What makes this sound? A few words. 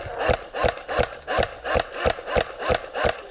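knocks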